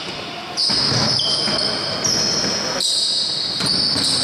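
Basketball game on an indoor court: the ball bouncing, with several high squeaks from shoes on the floor and players' voices in a reverberant hall.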